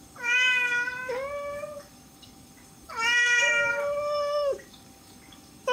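Domestic cats meowing to beg for food: three long meows, the second one the longest and loudest.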